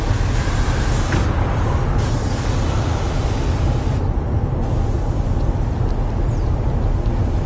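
Steady low vehicle rumble under a broad hiss; the hiss changes level abruptly a few times.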